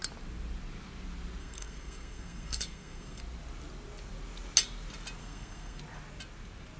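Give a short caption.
Metal spoon clinking and scraping against a plate several times while scooping rice.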